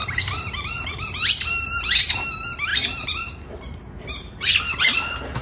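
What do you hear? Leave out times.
A dog whining in repeated high, wavering cries, with a few lower, throatier cries mixed in.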